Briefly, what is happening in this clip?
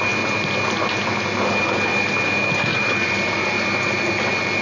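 Spiced curry gravy boiling in a non-stick kadai, a steady bubbling with many small pops and crackles, with a faint steady high whine underneath.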